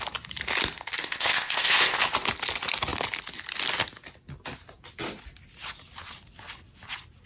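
Foil Pokémon booster pack wrapper torn open by hand: dense crinkling and tearing for about four seconds, then fainter flicks and rustles as the cards are handled.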